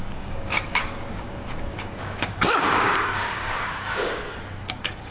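A few sharp metallic clicks of parts and bolts being handled, then a pneumatic impact wrench runs in a short burst under the car about two and a half seconds in, sweeping quickly down and up in pitch before running on briefly.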